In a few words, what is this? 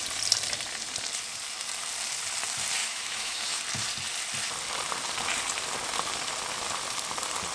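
frying pan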